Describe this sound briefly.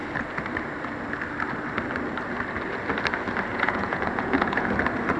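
HO-scale model train rolling along its track, heard from a tiny camera riding on the train: a steady, dense rattle of small wheels on rails, full of quick sharp clicks, over a faint low hum.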